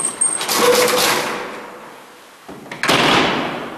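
The collapsible metal scissor gate and landing door of an old gated elevator being worked on the way out. About a second in there is a metallic rattle with a brief ringing tone. About three seconds in comes a loud slam, the loudest sound, which dies away.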